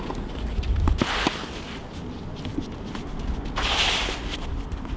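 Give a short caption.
Tennis ball struck back and forth with rackets in a rally on a clay court: sharp single pops at irregular intervals.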